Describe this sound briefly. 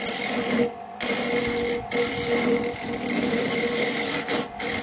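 Small wood lathe running with a steady motor whine while a hand-held turning tool scrapes and cuts a spinning wooden handle blank. The sound is broken by many brief gaps.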